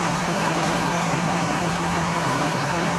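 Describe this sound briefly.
John Deere 500C backhoe's engine running steadily while the backhoe boom and bucket are worked hydraulically.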